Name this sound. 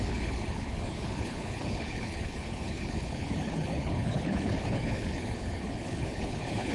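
train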